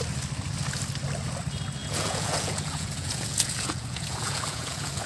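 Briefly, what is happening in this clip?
Shallow pond water sloshing and splashing as hands push through and pull at floating water hyacinth.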